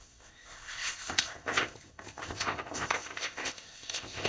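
Sheets of printer paper rustling and crinkling as they are handled and pulled apart, in irregular crackles and scrapes that start about a second in.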